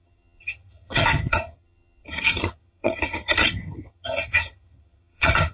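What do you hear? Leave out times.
Metal digging tool striking and scraping into packed earth and brick rubble, digging open a rat burrow.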